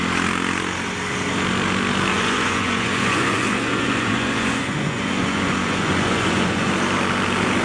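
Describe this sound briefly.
Honda CB300R's single-cylinder four-stroke engine running under way. Its pitch rises under acceleration and drops back several times, over a steady rush of wind noise.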